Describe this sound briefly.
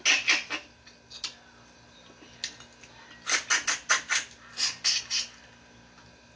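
Close-up eating sounds of a person chewing fish and rice.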